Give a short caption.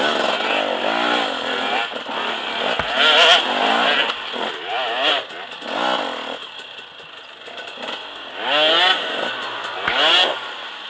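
Enduro dirt bikes climbing a steep rocky trail, engines revving up and down in bursts with knocks and clatter from the rocks.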